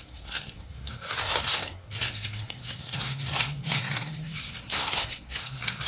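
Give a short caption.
Aluminium foil being crumpled, torn and pressed by hand around a wire armature.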